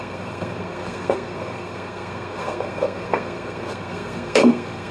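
A few light clicks of a plastic spice container being handled, then one louder plastic clack about four seconds in as its snap-on lid is pressed shut.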